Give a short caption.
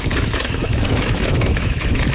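Mountain bike riding a rocky gravel trail: tyres crunching and rolling over loose stones, the bike rattling and knocking over bumps, under heavy wind rumble on a chest-mounted camera's microphone.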